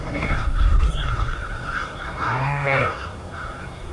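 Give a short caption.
Ewes and newborn lambs bleating.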